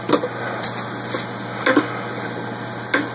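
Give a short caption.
Antique Willcox & Gibbs chain-stitch sewing machine turned slowly by hand at the handwheel, giving quiet clicks and light knocks at uneven intervals.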